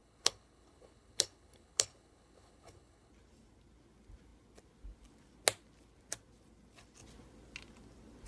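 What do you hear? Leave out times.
Thick pink slime being poked and squished by fingers, giving sharp little pops and clicks.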